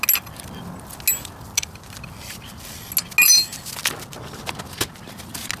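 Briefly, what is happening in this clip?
Steel hand tools clinking against the front wheel hub and axle nut as a wrench is fitted and worked on the nut: a dozen or so short, sharp metallic clinks and taps at irregular intervals, the loudest near the two-thirds mark.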